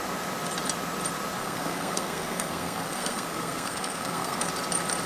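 Light metallic ticks and clicks from small bolts and the oil drain flange being handled and turned by hand on a turbocharger, scattered at first and more frequent near the end. A faint steady high tone runs underneath.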